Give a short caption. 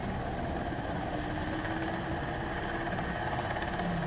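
Lockheed P-3C Orion's four turboprop engines running with a loud, steady drone while the aircraft is on the ground before takeoff.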